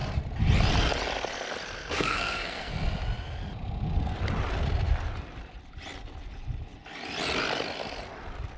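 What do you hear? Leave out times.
Tamiya M-05L Suzuki Swift Sport electric RC car driving on asphalt: a motor whine and tyre rush that swell and fade again and again as the car passes close by.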